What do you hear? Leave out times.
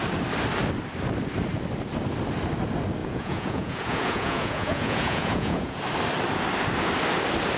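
Black Sea surf breaking and washing onto the shore in a steady wash, with wind noise on the microphone.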